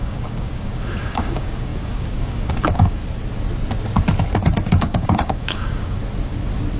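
Typing on a computer keyboard: short runs of keystrokes with pauses between them, the busiest run about four and a half seconds in.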